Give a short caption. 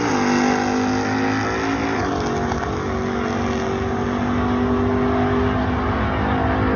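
Drag racing cars launching off the line and running flat out down the strip.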